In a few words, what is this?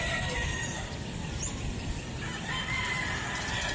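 rooster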